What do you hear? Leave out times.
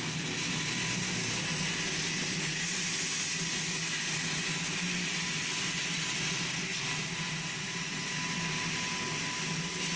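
CNC plasma torch cutting steel plate: a loud, steady hiss of the arc and its air jet, with a thin steady tone through it.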